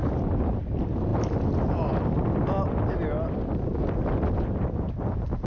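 Wind buffeting the camera's microphone: a steady low rumble.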